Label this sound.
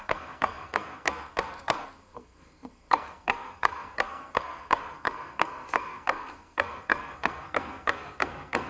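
carving mallet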